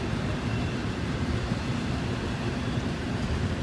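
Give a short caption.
Double-stack intermodal well cars rolling past: a steady low rumble of steel wheels on the rails.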